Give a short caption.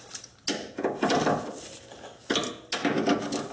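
Hand socket ratchet clicking as the sway bar bracket and end link bolts are run in and tightened, in quick runs of clicks with short pauses between strokes.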